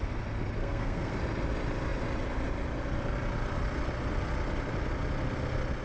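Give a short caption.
Kawasaki KLR 650's single-cylinder engine running steadily at road speed, with wind noise on the microphone.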